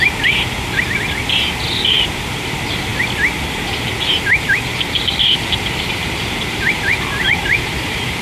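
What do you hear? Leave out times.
Birds calling: short rising chirps and brief bursts of chatter, scattered irregularly throughout over a steady low background noise.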